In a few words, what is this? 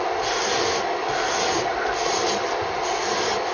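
lathe polishing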